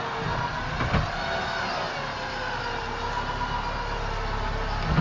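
Electric winch on a Jeep Wrangler Rubicon whining under load as it pulls the stuck Jeep forward, over the steady idle of the Jeep's engine. A short knock about a second in.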